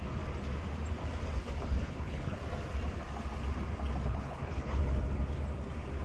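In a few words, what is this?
bulldozer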